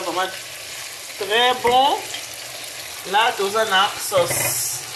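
A pan of carrot-and-onion sauce sizzling on the hob, with a voice in three short untranscribed phrases over it and a brief sharper hiss near the end.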